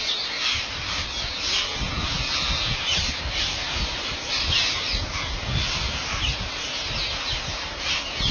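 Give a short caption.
A large flock of rose-ringed parakeets calling, with many shrill squawks overlapping without a break.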